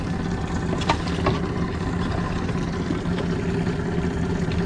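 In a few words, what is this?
boat motor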